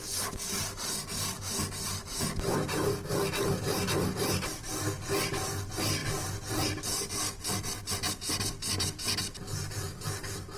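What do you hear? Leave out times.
Charcoal stick scratching across drawing paper in quick, repeated sketching strokes.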